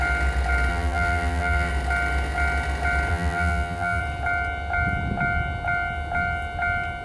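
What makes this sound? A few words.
crossing bell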